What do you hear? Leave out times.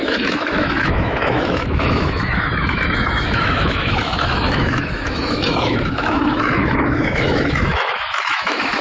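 An e-mountain bike riding down a rough trail: continuous rumble and rattle of the tyres and bike over the ground, with wind buffeting the microphone.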